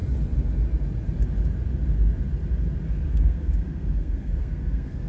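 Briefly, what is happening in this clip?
Steady low rumble of a car's engine and tyres on the road, heard from inside the moving car's cabin.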